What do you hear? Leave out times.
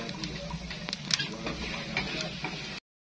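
A spatula scraping and clicking against a clay pan as food is stirred, in many short irregular knocks over a low steady hum.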